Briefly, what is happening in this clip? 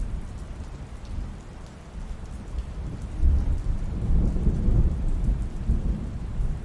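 Steady heavy rain with thunder.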